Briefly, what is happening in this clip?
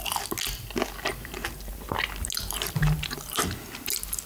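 Close-miked chewing of crispy fried food.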